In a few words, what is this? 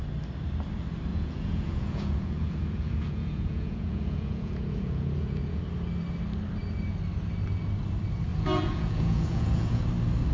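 vehicle horn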